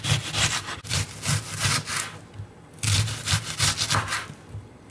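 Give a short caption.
Knife slicing a whole onion into rings on a wooden cutting board: crisp crunching cuts in about five runs of quick sawing strokes, the blade meeting the board.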